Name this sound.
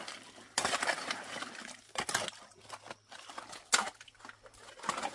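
impacts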